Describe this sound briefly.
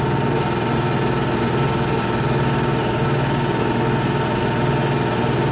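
Film projector running: a steady mechanical whir and hum over even hiss, unchanging throughout.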